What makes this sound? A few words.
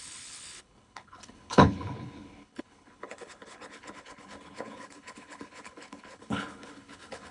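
shaving brush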